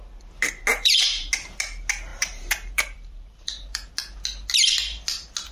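Plum-headed parakeet giving two short, harsh squawks, one about half a second in and one near the end, among a series of sharp clicks.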